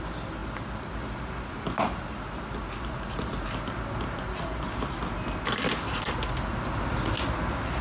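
Pens being handled on a desk: a single sharp tap about one and a half seconds in as a pen is set down on the notebook, then a cluster of small clicks and taps around five and a half seconds in and again near seven and a half as another pen is picked up. Otherwise near silence: faint room tone.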